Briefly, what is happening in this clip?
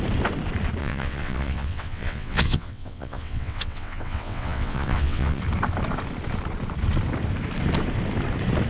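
Mountain bike descending a fast dirt trail, heard from a camera on the handlebar: wind buffets the microphone over a steady rumble, with frequent small rattles and knocks from the bike over rough ground.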